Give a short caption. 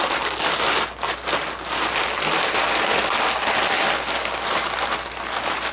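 Packaging being handled.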